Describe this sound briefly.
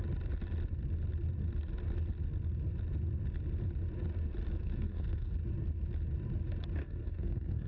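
Loud, steady wind rush buffeting a stem-mounted action camera's microphone on a road bicycle descending at high speed, with the rumble of tyres on asphalt beneath it.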